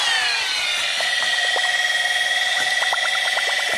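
Electric drill with a paddle mixer stirring a tin of antifoul paint. The motor's whine drops in pitch over the first second as it takes up the thick paint, then holds steady, with a few light ticks.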